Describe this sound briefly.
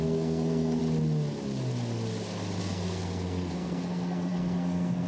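Small aluminium boats' outboard motors running on open water.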